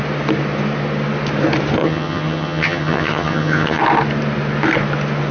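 Scattered small clicks and knocks of a ball-jointed doll and its plastic doll chair being handled and posed, the sharpest about two seconds in and a short cluster around four seconds, over a steady low hum.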